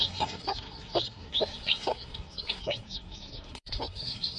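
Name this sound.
chicken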